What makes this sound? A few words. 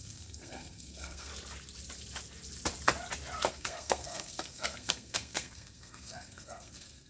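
water tap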